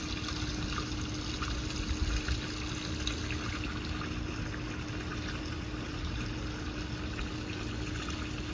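Water spilling from a raised spa over a tiled ledge into a swimming pool: a steady trickling splash with a faint steady hum beneath it, cutting off abruptly near the end.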